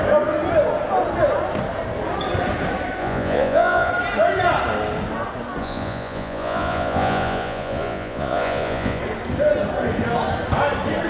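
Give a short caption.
Basketball bouncing on a hardwood gym floor, with the voices of players and spectators echoing through a large hall.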